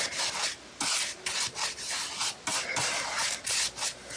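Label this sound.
stencil brush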